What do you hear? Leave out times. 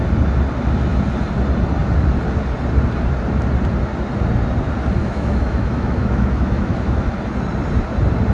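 Steady rumble of street traffic and a train from a film's soundtrack, played through a television's speakers and picked up across the room.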